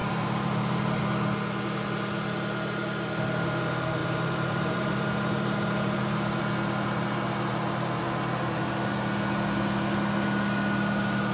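Steady hum of running laser equipment in the lab: a low electrical and mechanical drone with a couple of faint, thin higher tones, unchanging throughout.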